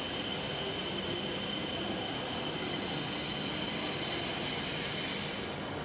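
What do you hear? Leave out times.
An E7/W7-series Shinkansen train running slowly along the platform as it brakes to a stop. Its running noise carries a steady high-pitched squeal.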